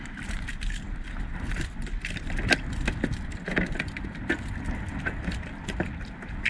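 Irregular clicks, knocks and rattles of fishing tackle and kayak fittings being handled, over a steady low rumble of wind on the microphone.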